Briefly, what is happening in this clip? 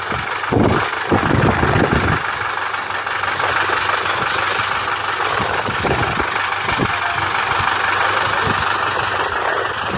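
Tractor engine running steadily while powering a tractor-mounted crane.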